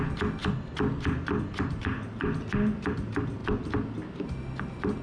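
Chef's knife slicing fresh ginger into thin strips, each stroke knocking through to a wooden cutting board in a steady rhythm of about three chops a second.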